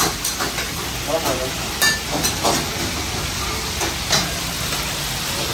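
Commercial kitchen cooking: food sizzling in steel karahi woks over the steady roar of open gas burners. Metal ladles and tongs clank against the woks every half second to second.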